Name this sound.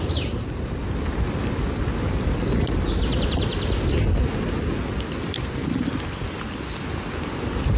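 bird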